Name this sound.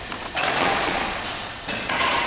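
badminton racket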